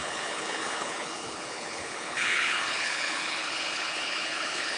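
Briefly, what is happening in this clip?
Hand-held hair dryer with a comb nozzle blowing onto a damp washing machine control board, a steady rush of air with a faint motor whine.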